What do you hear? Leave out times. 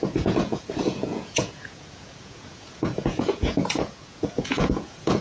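A spoon stirring thick homemade slime in a bowl as the borax activator sets it: irregular clicks and scrapes of the spoon against the bowl, with a couple of short pauses.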